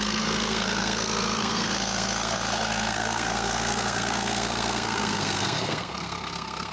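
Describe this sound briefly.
JCB 3DX backhoe loader's diesel engine running steadily while the front loader works soil.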